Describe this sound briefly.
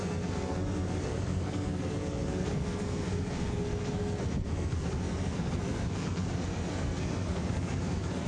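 Steady roar of a glass studio's gas-fired furnace and glory hole burners and blowers, an even rumble with a low hum, while hot glass on a blowpipe is rolled on a steel marver.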